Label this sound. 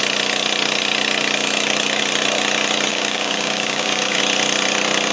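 garden tractor engine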